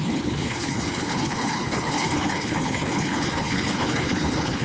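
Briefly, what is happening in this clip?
Kubota DC-105 rice combine harvester running steadily while it cuts rice. The steady machine noise grows somewhat louder as it comes closer.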